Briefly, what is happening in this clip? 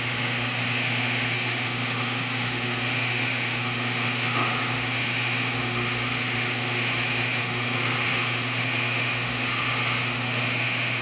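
TIG (GTAW) arc burning steadily on a stainless steel pipe during a cap pass, set at about 115–120 amps: a steady hum with hiss.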